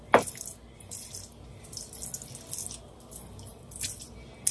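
Wooden spoon folding a thick, creamy chicken pot pie filling in an enamelled pan: wet squelching and scraping in short, irregular strokes. A single sharp knock comes just after it begins.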